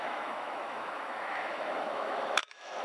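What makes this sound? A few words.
air rifle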